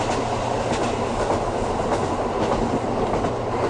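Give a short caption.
KiHa 54 diesel railcar running at speed, heard from inside the car: a steady rumble of wheels on rail, with scattered clicks as the wheels pass over rail joints.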